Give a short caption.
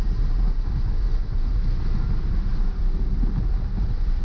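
Ford Fiesta ST's turbocharged 1.6-litre four-cylinder, heard from inside the cabin on track, revving hard under acceleration.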